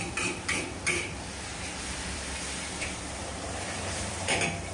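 Metal wok spatula clanking and scraping against a wok a few times, then the steady sizzle of noodles stir-frying over a running gas wok burner, with one more clank near the end.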